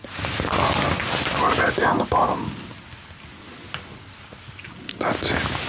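Close, breathy whispering from a man, in two stretches with a pause between, with a few sharp clicks scattered through it and one lone click in the pause.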